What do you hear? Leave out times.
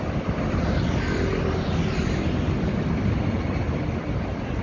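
Street traffic at low speed: cars, light trucks, a city bus and scooters driving past, their engines running over a steady rumble.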